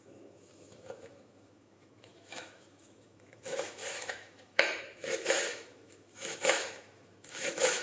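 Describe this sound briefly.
Kitchen knife chopping green garlic stalks on a cutting board.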